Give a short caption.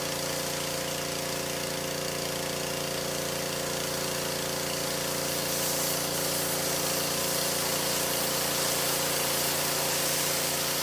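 Pressure washer running steadily, its motor's hum under the hiss of the water jet.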